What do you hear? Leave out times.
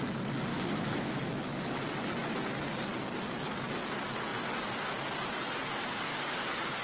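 Jet engine running at full power with its afterburner lit: a steady, loud rushing noise.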